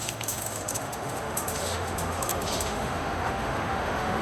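A dog making noises while being played with, over scattered light clicks.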